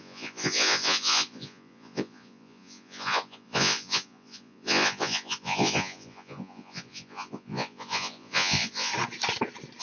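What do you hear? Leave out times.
Packaging being torn and crinkled as a sealed case of trading-card boxes is opened: irregular bursts of tearing and rustling.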